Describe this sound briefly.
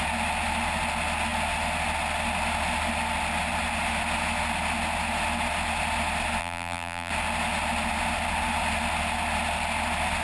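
Light aircraft's piston engine and propeller running steadily in level flight, a constant loud drone with rushing air noise.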